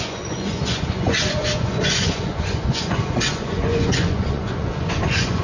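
Empty coal hopper wagons rolling slowly past over a steady low rumble. Their wheels and bogies give repeated sharp clanks and knocks, with a few brief wheel squeals.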